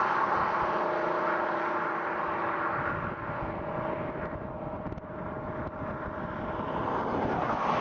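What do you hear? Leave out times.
2004 VW R32's 3.2-litre VR6 through a full Billy Boat exhaust with test pipe and high-flow cats, passing at highway speed.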